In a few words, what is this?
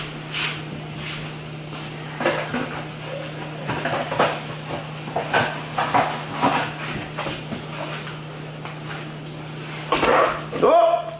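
knocking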